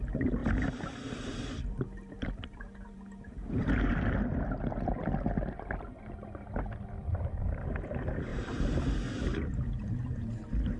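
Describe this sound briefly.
Scuba regulator breathing underwater.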